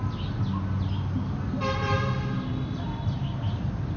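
A vehicle horn gives a single short toot, lasting under a second, about halfway through. A steady low rumble of background traffic runs underneath it.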